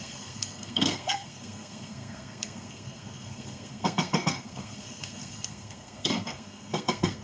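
A spatula stirring onion and garlic in a frying pan, scraping and clacking against the pan in short clusters: about a second in, around four seconds, and twice near the end. A low steady hum runs underneath.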